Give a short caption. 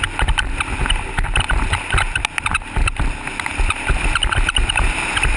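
ATV engine running as the quad rides a rough dirt trail, heard through a mounted action camera, with wind buffeting the microphone and frequent short knocks and rattles over the bumps.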